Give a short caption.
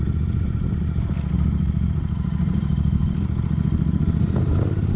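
Royal Enfield Interceptor 650's parallel-twin engine running steadily while being ridden on a dirt trail, with frequent short knocks and rattles from the bike jolting over the rough track.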